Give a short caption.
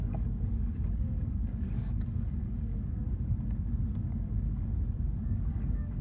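Steady low rumble of an Airbus A330-300's economy cabin.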